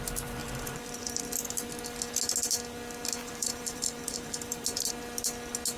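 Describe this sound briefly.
Scattered small clicks and taps from handling a ski binding and screwing it down onto the ski, over a steady low hum.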